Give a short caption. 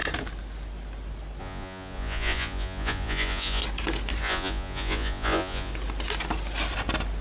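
Glossy paper pages of a CD booklet being handled and turned, with short crisp rustles and flicks.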